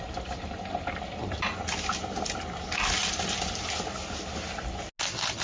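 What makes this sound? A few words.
boiling water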